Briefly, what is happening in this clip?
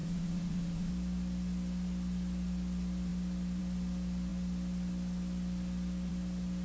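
Steady electrical hum: one low, unchanging buzz-like tone with fainter higher overtones and a low rumble beneath it.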